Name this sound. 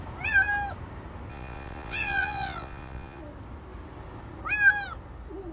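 kitten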